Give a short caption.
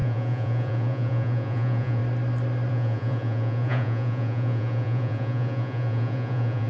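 A machine's steady, low electrical hum, unchanging.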